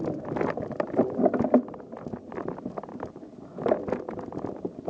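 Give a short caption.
Mountain bike riding over a bumpy trail.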